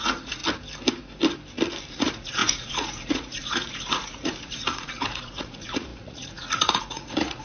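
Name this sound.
ice chewing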